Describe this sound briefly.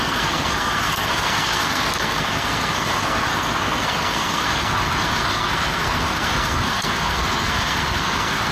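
Steady running noise of a heavy vehicle engine, with a few faint clicks.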